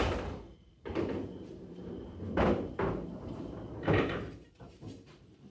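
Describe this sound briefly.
Pool balls on a coin-operated bar-box pool table over several shots: sharp clicks of the cue striking the cue ball and balls clacking together and off the cushions, with pocketed balls dropping and rolling through the table's ball return.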